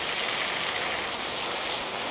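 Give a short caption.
Water spraying with a steady hiss from a hose onto a slab of dry concrete mix, soaking it in place.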